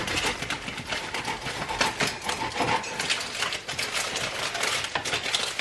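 Serrated bread knife sawing back and forth through crusty bread on a wooden board, the crust crackling with many quick rasping clicks under the blade. It stops near the end.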